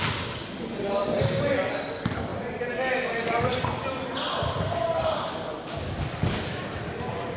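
Basketball bouncing a few times on a gym floor before a free throw, sharp knocks over echoing chatter from the people in the gym.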